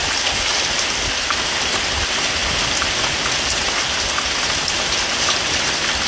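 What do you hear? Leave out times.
Steady rain from a thunderstorm squall.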